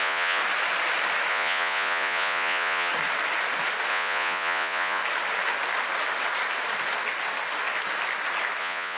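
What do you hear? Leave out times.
A large hall audience applauding steadily.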